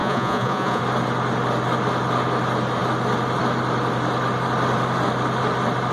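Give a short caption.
International Harvester tractor engine running steadily under way, heard from the operator's seat beside its upright exhaust stack.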